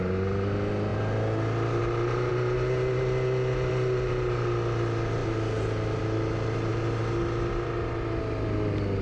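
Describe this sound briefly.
Kawasaki Ninja ZX25R's 250 cc inline-four engine on the move through an aftermarket exhaust with its dB killer fitted.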